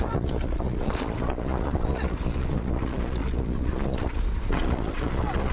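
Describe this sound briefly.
Wind rushing over the camera microphone during a fast mountain-bike descent, mixed with the bike's tyres rolling on dirt and a few short knocks and rattles from the bike over bumps.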